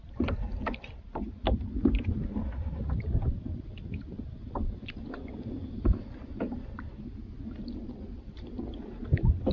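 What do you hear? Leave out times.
A hooked peacock bass thrashing at the surface beside a kayak.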